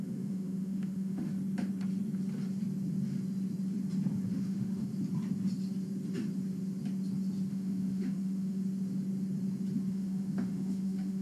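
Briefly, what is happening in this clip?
A steady low hum from a machine in the room, with scattered small clicks and paper rustles.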